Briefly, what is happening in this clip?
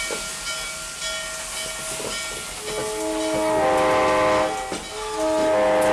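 Norfolk and Western 611 steam locomotive moving slowly, hissing steam over a steady thin whine.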